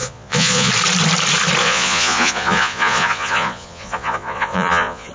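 Water pouring into a plastic bucket, splashing and churning as it fills. The pour starts about half a second in, then tapers off and stops near the end.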